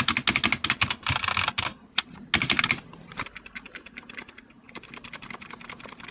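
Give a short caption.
Fast typing on a Redragon Castor K631 mechanical keyboard with Outemu Red linear switches and double-shot ABS keycaps: a dense stream of key clacks.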